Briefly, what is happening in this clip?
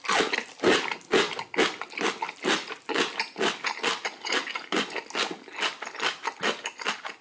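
Close-miked eating sounds of spicy ramen noodles in broth.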